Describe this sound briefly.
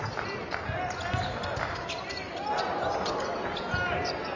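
Basketball game sound in an arena.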